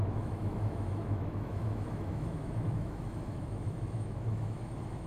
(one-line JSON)
{"title": "Metro Służew, Warsaw, Poland - (97) Metro ride from Służew to Wilanowska station", "date": "2017-02-15 14:00:00", "description": "Binaural recording of short metro ride in Warsaw.\nRecorded with Soundman OKM + Sony D100\nSound posted by Katarzyna Trzeciak", "latitude": "52.17", "longitude": "21.03", "altitude": "103", "timezone": "Europe/Warsaw"}